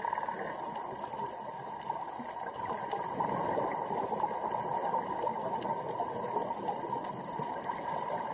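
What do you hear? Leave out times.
Underwater ambience: a steady, dense crackling with hiss.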